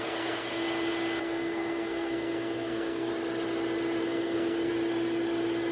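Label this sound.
vacuum cleaner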